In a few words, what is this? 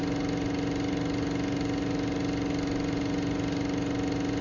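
motor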